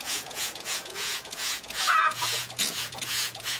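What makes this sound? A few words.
spray bottle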